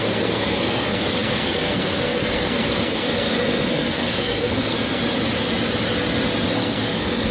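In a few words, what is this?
jet engine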